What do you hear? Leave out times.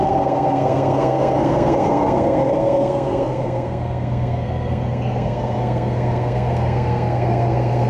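Case IH Quadtrac 620's six-cylinder diesel engine running steadily under load as it pulls an 8 m Horsch Tiger cultivator.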